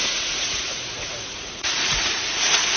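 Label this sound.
dry grass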